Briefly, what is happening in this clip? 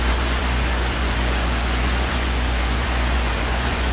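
Aquarium water circulation running: a steady rush of flowing water over a low pump hum.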